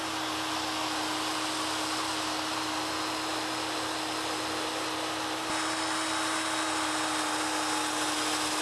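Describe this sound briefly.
Cordless drill driving a sanding disc against a dyed wooden vessel that spins on a lathe: a steady motor whine over the hiss of sandpaper. This is power-sanding the black aniline dye back off the wood.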